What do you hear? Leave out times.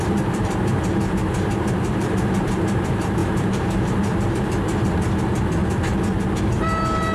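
Steady running rumble of a train on the rails, heard from inside the driver's cab.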